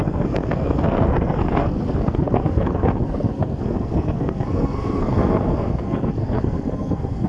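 Wind rushing over the microphone on a moving Kymco 125 Super 8 scooter, mixed with the steady running of its single-cylinder engine.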